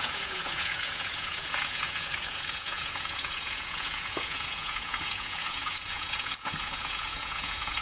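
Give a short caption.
Small tilapia deep-frying in hot oil in a pan.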